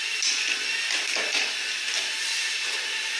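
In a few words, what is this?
hand tools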